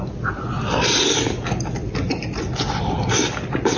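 A man eating up close: slurping and chewing a mouthful of chili-oil tripe shreds, with a hissing slurp about a second in and wet clicking mouth noises after it.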